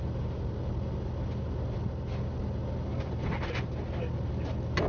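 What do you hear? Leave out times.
Steady low mechanical hum, like a kitchen extractor or refrigeration unit running, with a few light clicks and knocks of handling on a plastic cutting board.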